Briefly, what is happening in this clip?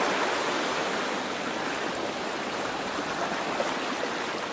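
Ocean surf washing in.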